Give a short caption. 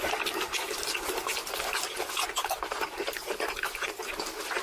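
Close-up chewing and wet mouth sounds of people eating steak: a steady run of small crackly, smacking clicks.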